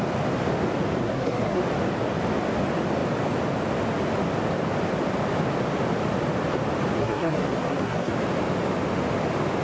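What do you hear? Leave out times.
Floodwater of a swollen river rushing steadily through rapids: a constant, even rush of water.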